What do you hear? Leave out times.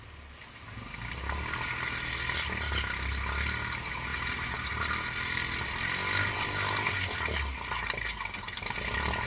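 Honda ATV engine revving and idling as the quad churns through deep muddy water.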